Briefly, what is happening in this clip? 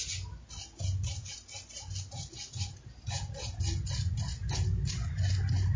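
Paintbrush scrubbing paint onto a rough, cracked wooden board in long runs of quick, scratchy strokes, faint.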